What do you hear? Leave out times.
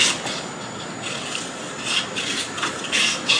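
Small scissors snipping through a sheet of colored paper in short, quiet cuts, with the paper rustling as it is turned between cuts.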